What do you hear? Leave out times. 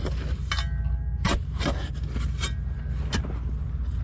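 Shovel digging into sandy, stony soil.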